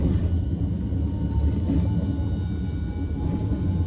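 Hiroshima Electric Railway 1000 class Green mover LEX low-floor tram pulling away: a loud low rumble of the running tram with a faint steady electric whine, and a brief clatter at the start.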